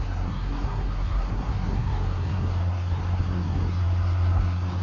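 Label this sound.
boat engine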